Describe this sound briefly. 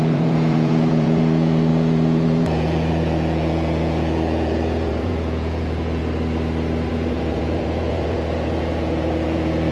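Propeller aircraft engine drone heard inside the cabin in flight: a steady hum at one constant pitch over a rushing noise.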